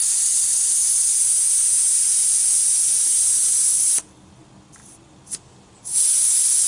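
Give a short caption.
Air hissing out of a bicycle inner tube's valve as the valve is pressed open with a key to let the tyre down.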